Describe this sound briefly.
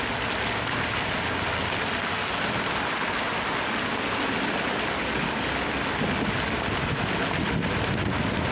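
Fountain jets splashing into an open basin.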